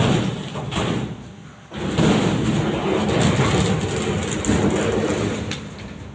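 Heavy shrink-wrapped wooden cabinet being shifted and dragged on the ground: a few rumbling scrapes and knocks, then a longer rumbling scrape from about one and a half seconds in that fades near the end.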